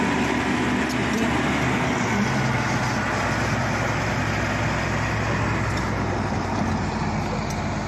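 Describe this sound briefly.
Shantui SD16 crawler bulldozer's diesel engine running under load as it pushes soil.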